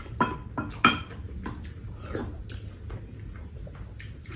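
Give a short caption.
Spoons and chopsticks clinking and scraping against ceramic bowls as two people eat, in scattered short clicks.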